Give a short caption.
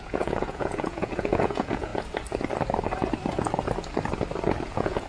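Heavy rain pattering steadily on a Panda VC cotton-blend tarp, a dense unbroken run of drop hits.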